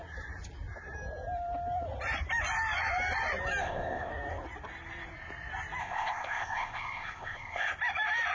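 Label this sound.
rooster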